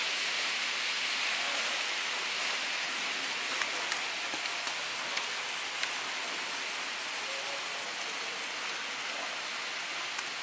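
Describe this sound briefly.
Steady rushing hiss of an HO-scale model train rolling along the track, picked up by the camera riding on it.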